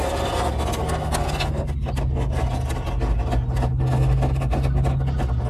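Spin-on oil filter on a Ford motorhome being unscrewed by hand: scratchy rubbing with many small clicks as the hand twists the filter against its mount. A steady low hum sets in about a second in.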